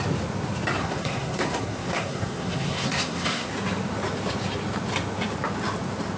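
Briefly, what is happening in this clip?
Playing cards being handled and set down on the floor.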